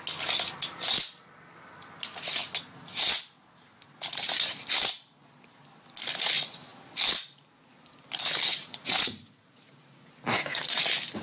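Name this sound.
tape measure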